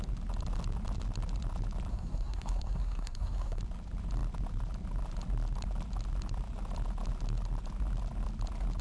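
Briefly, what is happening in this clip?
Steady wind buffeting and low rumble on a moving camera's microphone while riding along a dirt fire trail.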